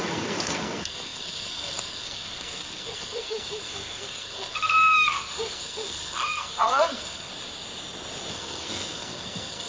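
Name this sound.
night ambience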